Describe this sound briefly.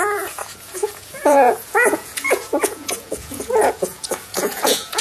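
Newborn puppies crying and whimpering, a rapid string of short, high, wavering squeals, several voices overlapping at times.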